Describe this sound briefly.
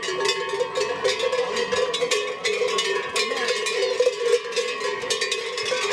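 Many cowbells hung on the leather collars of a penned herd of cows clanking and ringing continuously as the cattle move about, a dense jangle of overlapping strikes.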